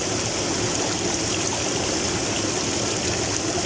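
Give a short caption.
River water flowing over rocks and riffles, a steady, unbroken rush and babble of moving water.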